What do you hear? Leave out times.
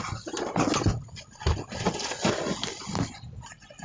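Irregular close-up rustling and sharp clicks as plants brush against the phone and it is handled.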